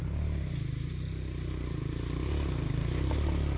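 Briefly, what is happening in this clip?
Dirt bike engine running and revving.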